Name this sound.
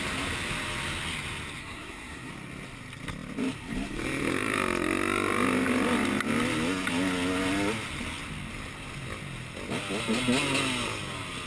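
engine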